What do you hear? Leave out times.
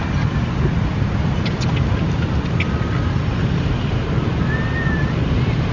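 Steady low outdoor rumble, like wind on the microphone or distant traffic.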